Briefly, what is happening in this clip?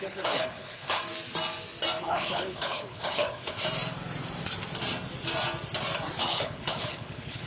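Two metal spatulas clattering and scraping rapidly on a large flat iron griddle as chow mein noodles are tossed and chopped, over the sizzle of frying.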